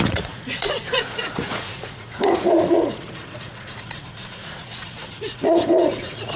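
A dog gives two short barks about three seconds apart, after a sharp knock at the start.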